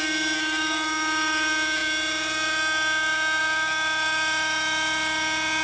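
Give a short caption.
JR Venture 30 radio-controlled helicopter with an OS 46 two-stroke glow engine, running steadily in flight with a high-pitched engine and rotor whine.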